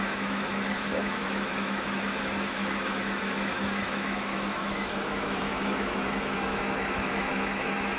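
Electric mixer motor running steadily with a constant hum, whipping the zefir (marshmallow) base.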